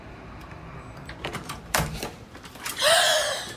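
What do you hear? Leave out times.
A few sharp clicks of a hotel room door's latch and handle as it is opened.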